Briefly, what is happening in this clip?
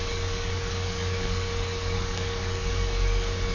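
Steady electrical hum: a low hum with a constant mid-pitched tone over it, unchanging throughout, picked up through a webcam's microphone.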